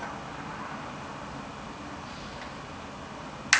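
A single sharp plastic click near the end from the red pull-out dispensing tap of a 5-litre Pelenbacher lager mini-keg being drawn out of the keg, over faint background noise.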